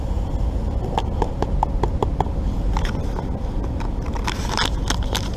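An instant-coffee sachet being handled and emptied over a wooden cup: a quick run of light clicks and taps, then a short crinkle of the packet near the end.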